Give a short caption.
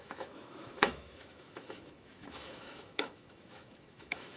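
Metal parts of a bottom bracket facing tool clinking, knocking and scraping against the bicycle frame's bottom bracket shell as they are handled: irregular sharp clicks, a few of them loud, over a soft rustle of hands.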